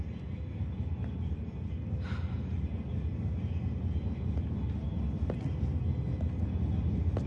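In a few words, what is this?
street ambience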